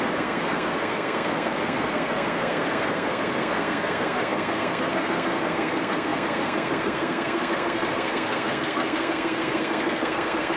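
Dornier industrial power loom running at speed: a fast, even mechanical clatter of rapid beats. A steady hum comes in about halfway through.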